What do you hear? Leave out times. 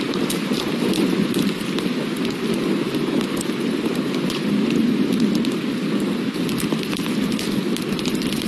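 Close handling of paper and a pencil.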